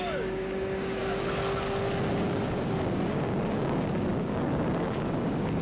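Cars accelerating hard side by side on a highway in a roll race, heard from inside one car: a steady engine drone gives way, about two to three seconds in, to a loud rush of engine and wind noise through the open window.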